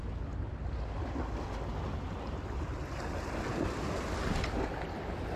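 Wind buffeting the microphone over the steady wash of sea waves, with a couple of faint clicks about three and a half seconds in.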